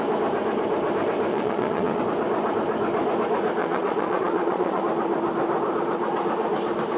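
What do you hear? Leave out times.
Small engine of a motorized rail trolley running steadily as the cart rolls along the track, a constant engine hum over the noise of the wheels on the rails.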